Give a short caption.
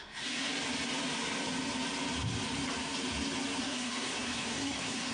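Knocks and clatter of a fuel hose and nozzle being handled.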